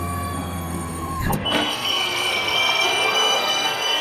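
Coconut vending machine's mechanism whining steadily as its lift lowers the drilled coconut to the pickup window. About a second and a half in the whine falls in pitch and stops, and a louder, higher whine with a fast pulse, about five times a second, takes over and cuts off sharply at the end.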